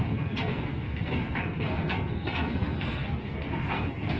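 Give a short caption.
Freight train of open-top wagons rolling past close by: a steady rumble with the clickety-clack of wheels over rail joints and a few brief, high wheel squeals.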